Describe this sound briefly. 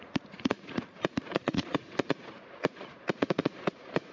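Consumer 1.4G firework cake firing a rapid volley of aerial shells.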